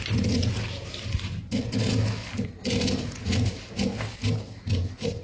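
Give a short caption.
Scissors cutting through folded pattern paper.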